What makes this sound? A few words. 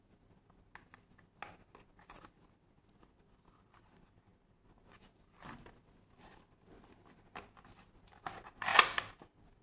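toy gun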